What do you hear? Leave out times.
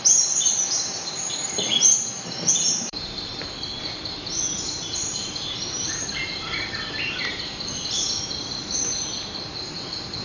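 Birds chirping and calling.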